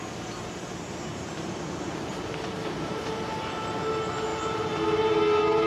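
The projected video's soundtrack, heard over loudspeakers in a large room: a steady hiss, then about halfway a sustained chord of held tones swells in, loudest near the end.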